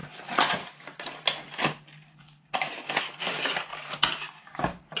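Small cardboard box being opened by hand: a run of short scrapes and rustles as the flaps come free, then a denser scraping, crackling stretch about three seconds in as the card insert is slid out of its sleeve.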